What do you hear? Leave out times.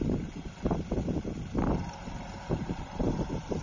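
Kubota 21 hp compact tractor's diesel engine running under load while its rear rotavator churns soil.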